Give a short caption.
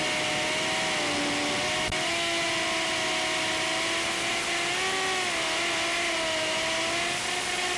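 Brushed micro quadcopter's motors and propellers whining steadily, the pitch dipping and climbing back briefly a few times as the throttle changes.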